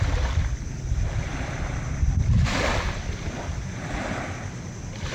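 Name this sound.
sea waves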